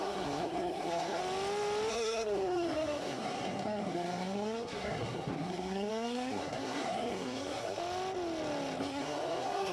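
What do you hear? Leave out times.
Demolition derby car's engine revving hard and backing off again and again through open exhaust stacks that stick up through the hood.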